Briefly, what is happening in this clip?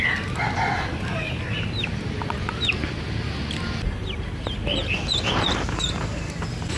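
Ducklings peeping: many short, high peeps scattered throughout.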